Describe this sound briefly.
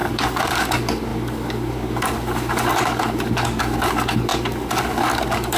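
Irregular plastic clicking and rattling from a Hot Wheels Atomix Wrecking Yard playset as its hand crank turns the auger, carrying a die-cast toy car up the clear tube.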